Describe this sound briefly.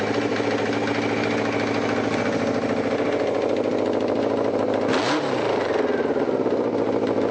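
Honda CB700SC Nighthawk S inline-four motorcycle engine idling steadily.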